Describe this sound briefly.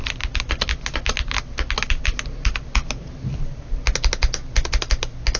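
Fast, continuous typing on a WhiteFox Eclipse aluminium high-profile mechanical keyboard with Moondrop Tessence tactile switches and Ghost Judges Bow keycaps, its keystrokes clacking in a dense stream.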